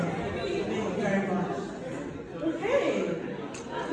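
Speech: a woman talking into a microphone through a PA, with other voices chattering. About three seconds in, a voice slides steeply up in pitch.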